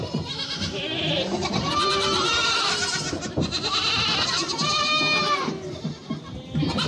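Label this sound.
goat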